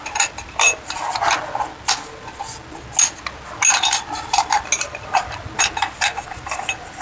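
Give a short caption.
Brass parts of a Hindware Metropole push valve clinking and clicking as they are handled and screwed together by hand: irregular light metallic taps in scattered clusters.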